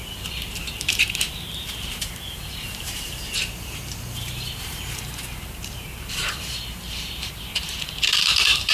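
Scissors cutting through gritty, sandpaper-like non-slip grip tape, a quick run of sharp snips near the end. A faint steady low hum lies under the quieter stretch before it.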